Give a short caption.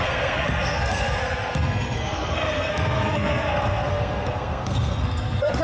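Basketball game on a hardwood court: the ball bouncing on the floor, sneakers squeaking and players' voices calling out, echoing in a large gym.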